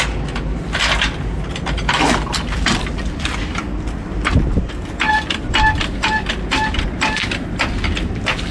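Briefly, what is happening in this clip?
Hydraulic floor jack being pumped to raise a car.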